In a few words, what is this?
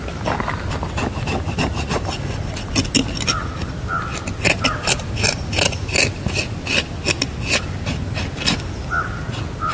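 knife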